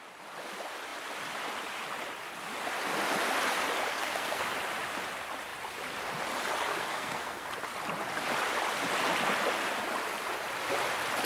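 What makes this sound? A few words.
waves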